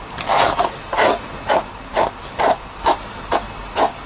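A small hand tool drawn again and again through a patch of pink Icelandic sheep hair, about two short brushing strokes a second.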